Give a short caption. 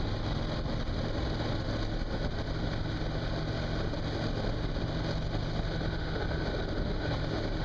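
Suzuki V-Strom motorcycle engine running at a steady road speed, under a constant hiss of wind and road noise.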